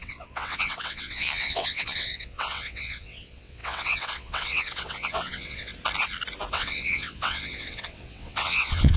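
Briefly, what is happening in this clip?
Kingfisher chick's harsh begging calls, short and rapid, coming in runs over a steady high hiss.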